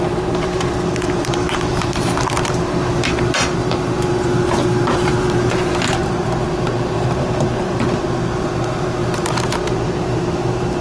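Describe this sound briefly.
Clicks and clunks of a cassette radio-recorder being handled and its controls worked.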